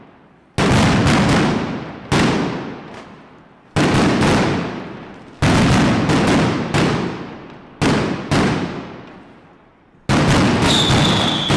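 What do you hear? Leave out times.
Mascletà firecrackers going off in a rapid, uneven volley of very loud bangs, some in quick clusters and others singly, each trailing off before the next.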